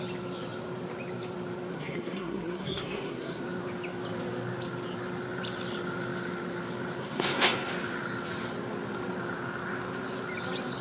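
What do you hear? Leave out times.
Honey bees buzzing over open hive frames: a steady colony hum.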